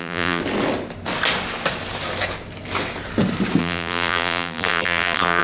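Plastic packaging bag crinkling and rustling as a bundled car-stereo wiring harness is picked up and handled, with small clicks of its plug connectors knocking together. Loudest about five seconds in.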